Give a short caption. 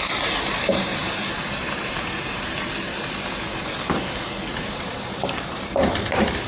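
Canned tuna and vegetables sizzling in a hot wok.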